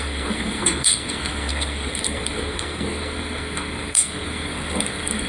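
3D-printed plastic Z-shaped phone stand being folded and unfolded by hand on its screw hinges: two sharp clicks about three seconds apart as its parts snap together, with faint small ticks of handling between.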